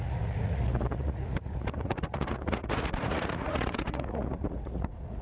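Single-engine light aircraft's propeller engine running on the ground, a steady low hum, with the propeller wash buffeting the microphone in gusts through the middle stretch.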